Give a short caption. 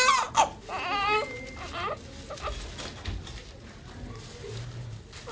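Newborn baby crying.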